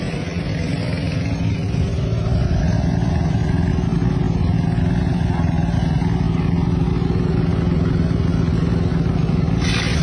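Boat engine running at a steady drone, getting a little louder about two seconds in. A brief hiss near the end.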